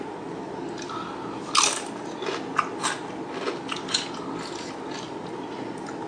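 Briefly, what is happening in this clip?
Close-miked crunching and chewing of XXtra Flamin Hot Doritos tortilla chips, with a handful of sharp crunches spread through.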